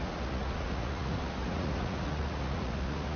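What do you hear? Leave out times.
Wind buffeting the microphone on the deck of a moving cruise ship: a loud, steady rush with a heavy, uneven low rumble.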